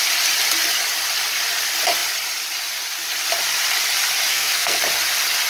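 Mixed vegetables sizzling steadily in oil in a wok as they fry down to soften, with a spatula stirring and scraping the pan about three times. The sizzle cuts off suddenly at the end.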